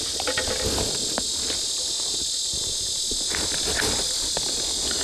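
Steady high-pitched insect chorus, with scattered faint taps and knocks as a largemouth bass is held and shifted on a plastic measuring board.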